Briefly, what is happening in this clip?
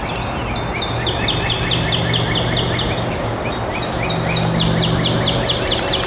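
A chorus of frogs calling from the pond.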